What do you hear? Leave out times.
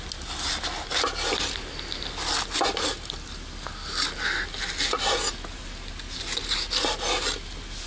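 Cooking utensils knocking and scraping during food preparation.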